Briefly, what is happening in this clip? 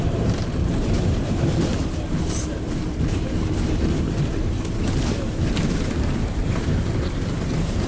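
Interior of a moving bus.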